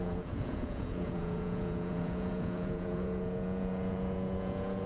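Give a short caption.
Yamaha MT-09's inline three-cylinder engine running through a replica Akrapovic aftermarket exhaust while the bike is ridden at a steady cruise.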